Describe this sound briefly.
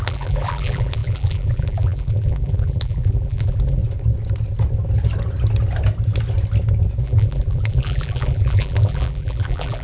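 Water trickling and splashing over a steady low rumble, with scattered small clicks.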